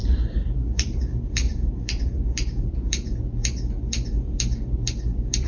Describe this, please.
Sound effects > Objects / House appliances
OBJOffc-Samsung Galaxy Smartphone, MCU Tiny Scissors, Snipping Nicholas Judy TDC
Tiny scissor snips.